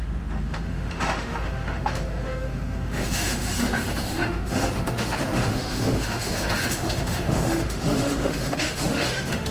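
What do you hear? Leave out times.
Crawler excavators working: a Hyundai 290LC's diesel engine running with a steady low hum, while steel tracks and metal parts clank and rattle.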